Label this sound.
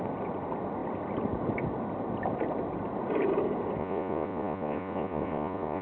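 boat hull water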